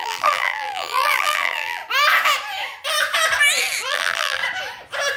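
A baby laughing in a string of short, high-pitched bursts.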